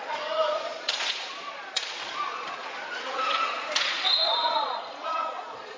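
Roller hockey play: three sharp knocks of stick, ball and boards over players' and spectators' shouts, then a short referee's whistle blast about four seconds in.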